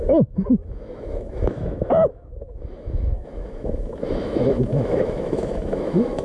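A man's short wordless pained groans and gasps, three in the first couple of seconds, from an airsoft player just hit in the face by BBs. After that comes a steady rustling noise.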